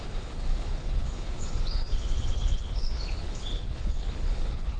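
Wind buffeting the microphone as a steady low rumble, with several faint, short bird chirps and whistles between about one and four seconds in.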